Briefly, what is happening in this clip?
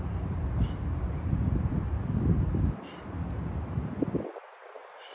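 Wind buffeting a phone microphone.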